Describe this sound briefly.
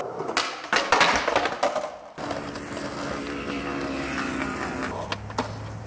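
Skateboard sounds.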